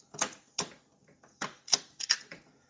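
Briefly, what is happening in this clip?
Packing material being handled and pulled off a plastic 3D printer: irregular clicks and crackles.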